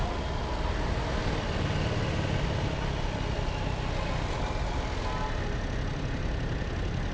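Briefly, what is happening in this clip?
Yamaha YZF-R7 sport bike on the move: its engine and the wind blend into a steady, unbroken noise.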